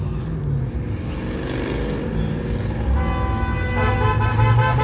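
A car horn sounds from about three seconds in and is held steadily, over a low rumble of car engines.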